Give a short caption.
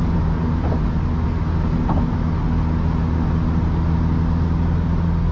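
Mini Clubman John Cooper Works' 2.0-litre turbocharged four-cylinder engine cruising at motorway speed, heard inside the cabin over steady tyre and road noise.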